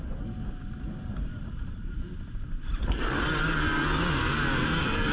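Dirt bike engines at a race start: a low rumble, then about three seconds in a pack of bikes, including a two-stroke Yamaha YZ250 under the rider, suddenly breaks into loud, continuous revving.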